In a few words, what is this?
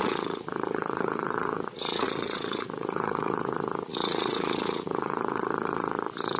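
cat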